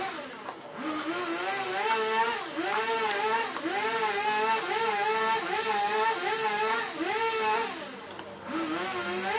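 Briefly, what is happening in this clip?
A small electric motor whining at a high pitch.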